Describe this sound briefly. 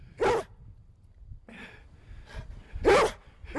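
Yellow Labrador retriever barking.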